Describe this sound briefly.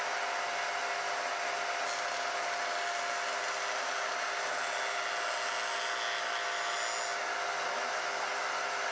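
Spindle moulder (wood shaper) running at full speed, its motor and cutter block giving a loud, steady whine.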